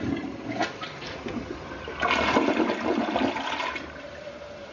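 An American Standard dual-flush toilet giving a full flush: a click as the button is pressed, then rushing, swirling water in the bowl that grows loudest about two seconds in and eases to a quieter steady hiss near the end.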